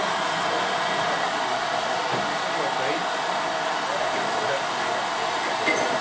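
Steam escaping from a Lancashire and Yorkshire 0-6-0 saddle tank steam locomotive in a steady, loud hiss. A short click sounds about five and a half seconds in.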